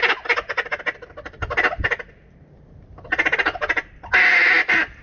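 Duck call blown in runs of quick quacks, a short pause about two seconds in, then more quacks ending in a few longer, louder notes.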